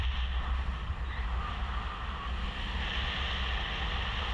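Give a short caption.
Airflow on a paraglider pilot's harness-mounted camera microphone in flight: a steady wind rush, with a strong low, flickering rumble and a hiss above it.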